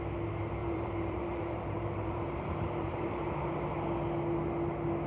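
Airbus A330-200's jet engines running at taxi power as the airliner rolls along the taxiway after landing: a steady rumble with a constant hum running through it.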